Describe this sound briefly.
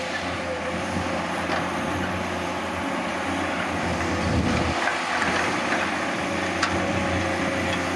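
Diesel engines of Komatsu PC210 hydraulic excavators running under load as they dig.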